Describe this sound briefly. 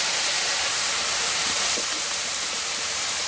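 Cabbage and carrot stir-frying in a metal pot: a steady sizzle, with the spatula scraping and knocking against the pot as it stirs.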